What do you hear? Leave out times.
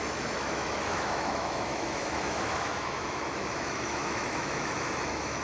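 Fire engine's diesel engine running steadily.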